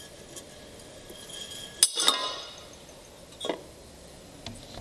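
Thick glass bottle cracking apart along the ring heated by a red-hot wire: one sharp, loud crack with a brief ringing tail about two seconds in. Later come two lighter glass clinks as the two halves are handled.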